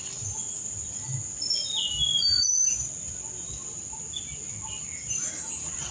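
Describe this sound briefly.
Small birds chirping now and then over a steady high whine, with a few short rustles of a hand scraping and piling sand and several sharp clicks.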